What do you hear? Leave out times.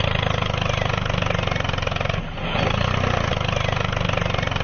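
Small engine running steadily with a low chug, heard as the miniature walk-behind tractor drives.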